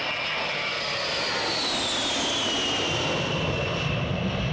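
Boeing KC-135 Stratotanker's four jet engines in a very low flyby: a loud, steady jet roar with a high whine that falls in pitch as the tanker passes, and a deeper rumble building near the end.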